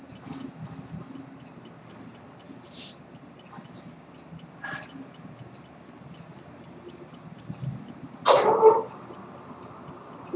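Antique fusee-chain pocket watch movement ticking, with rapid, even beats. A few brief handling clicks fall over it, and a louder sharp clatter comes about eight and a half seconds in.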